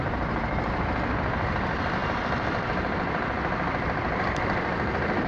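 An engine running steadily at idle, with a fast even pulse.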